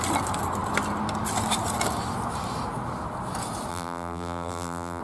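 Small dry twigs and sticks being pushed by hand into the steel firebox of a wood-burning camp stove: scattered light clicks and knocks of wood against metal over a steady background hiss.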